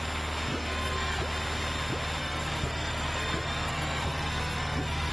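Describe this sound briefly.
Piper PA-28 light aircraft's piston engine and propeller droning steadily in flight, heard inside the cockpit.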